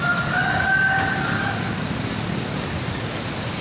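One faint, drawn-out bird call of about a second and a half, in two pitched parts that step slightly upward, over a steady high insect drone.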